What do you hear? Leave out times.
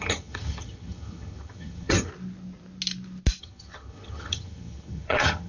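Irregular sharp clicks, clinks and knocks of small tools and hardware handled against a vintage tube amplifier's metal chassis as its rear-panel quarter-inch jacks are worked on. A faint steady low hum runs underneath.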